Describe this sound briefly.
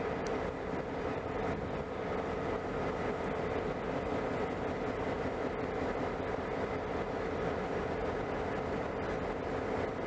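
EMD GP40-2 diesel locomotive engine running steadily close by, a constant drone with a steady high tone over it, as the locomotive rolls slowly.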